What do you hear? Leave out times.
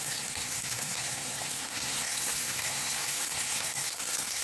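Sliced onion and garlic sizzling and crackling in hot oil in a nonstick pot, stirred now and then with a silicone spatula.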